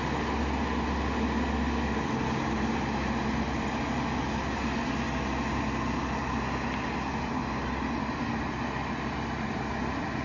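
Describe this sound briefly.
Combine harvester engine running steadily, a constant low engine hum that does not change.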